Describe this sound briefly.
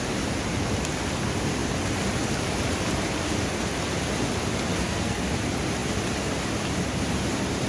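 Steady rush of fast-flowing river water, an even wash of sound with no breaks.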